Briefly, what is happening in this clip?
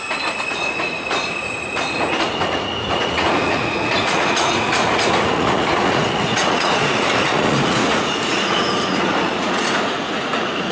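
R160B New York subway train pulling out of an elevated station. Its propulsion whines in steady tones that step up in pitch as it speeds up.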